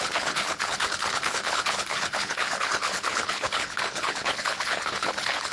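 Plastic baby bottle of milk being shaken hard by hand, the liquid sloshing in a fast, even rhythm of short knocks, several a second, to mix in milk of magnesia.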